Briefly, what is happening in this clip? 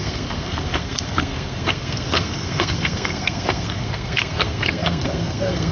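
Eating by hand from a stainless steel plate: irregular sharp clicks and taps as fingers mix rice and curry against the steel, with chewing. A high insect hum comes and goes behind.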